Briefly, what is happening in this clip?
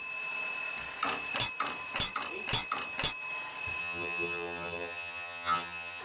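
Fire alarm telegraph bells and relays striking out a box number.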